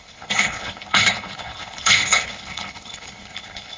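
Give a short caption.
Moqueca simmering and faintly sizzling in a stainless-steel pan, as pieces of fried fish are laid in with a metal spoon and fork. The utensils clink and scrape against the pan and plate now and then.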